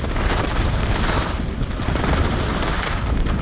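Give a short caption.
Wind rushing over a GoPro's microphone as a skier descends at speed.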